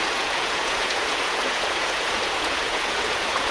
대한민국 서울특별시 서초구 신원동 226-9 - Yeoeui-cheon Stream
Yeoeui-cheon, Stream Flowing
여의천, 물살